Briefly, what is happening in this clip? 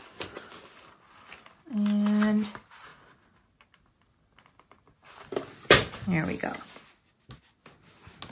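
Cardstock sheets handled by hand.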